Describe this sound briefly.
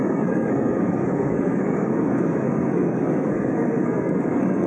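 Steady cabin noise inside an Airbus A320 moving along the ground: jet engines running and the airframe rolling, holding an even level throughout.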